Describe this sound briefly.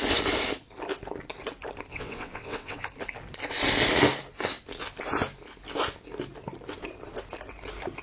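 Close-miked eating.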